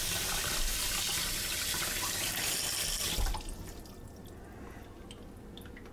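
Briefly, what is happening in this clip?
Kitchen tap running onto a gutted brook trout and splashing into a stainless steel sink as the fish is rinsed out.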